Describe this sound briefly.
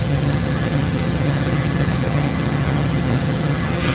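Amtrak passenger train passing close by at street level: the steady rumble of the passenger cars.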